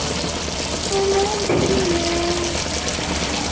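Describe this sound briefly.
Pot of laing, taro leaves in coconut milk, simmering with a steady bubbling hiss, with a couple of knocks.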